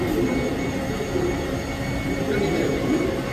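Busy street ambience: a steady wash of crowd chatter over traffic and city hum.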